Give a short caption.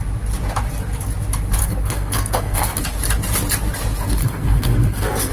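Irregular sharp taps and clicks as a hand moves about inside a round wire bird cage holding woodpeckers.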